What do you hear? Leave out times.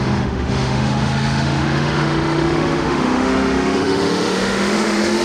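Vintage dirt-track race car's engine running hard as it laps the oval.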